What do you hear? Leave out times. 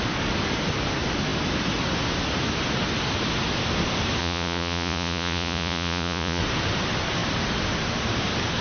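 Steady rushing of the flood-swollen Sixteen Mile Creek, high after heavy overnight rain, growing slightly fainter over the stretch.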